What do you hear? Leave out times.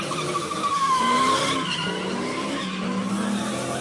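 Cars doing donuts: tyres squealing in one long, wavering screech while the engines are revved up and down again and again.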